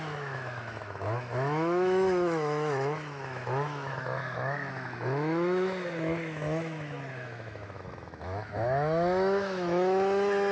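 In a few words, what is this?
brush cutter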